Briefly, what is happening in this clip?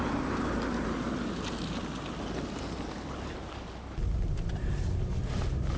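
Outdoor background noise with wind on the microphone.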